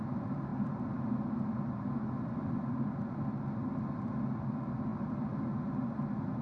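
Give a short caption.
Steady drone of a jet airliner's cabin in cruise: engine and rushing-air noise, heavy in the low hum, with faint steady tones above it.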